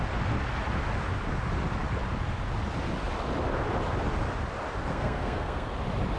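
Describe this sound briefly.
Sea surf washing over shoreline rocks, with wind buffeting the microphone: a steady, loud rushing noise.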